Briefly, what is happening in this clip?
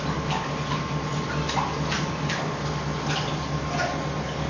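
Underwater treadmill running with a steady low machine hum. Water sloshes and splashes now and then as a dog walks through it on the submerged belt.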